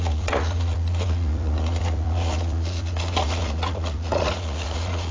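Stiff black cardstock being handled and pressed together at a glued tab: soft paper rustles and a few crisp clicks, about half a second in and again near the end, over a steady low hum.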